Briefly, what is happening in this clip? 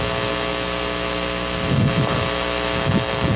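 Steady electrical mains hum.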